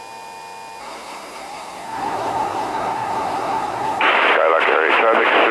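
Aircraft headset intercom audio: a steady electrical hum with the cabin noise held back. About one and a half seconds in, the channel opens with a rise in hiss. Near the end a voice comes through, thin and cut off in the treble like a radio transmission.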